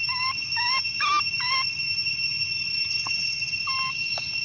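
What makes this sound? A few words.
monkey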